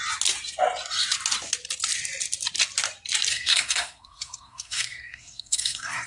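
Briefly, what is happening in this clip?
Crackling, tearing and rustling of stiff green leaf strips being cut with a sickle and handled, a stop-and-start run of sharp clicks and crinkles.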